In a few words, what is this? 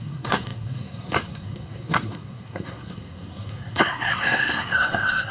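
knife chopping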